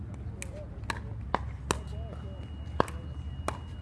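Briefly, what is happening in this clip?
Pickleball rally: paddles striking a hollow plastic pickleball.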